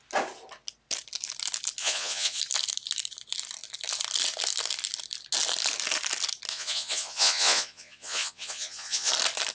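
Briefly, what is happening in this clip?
Plastic trading-card wrappers being torn open and crinkled as cards are handled, in irregular rustles with sharp clicks.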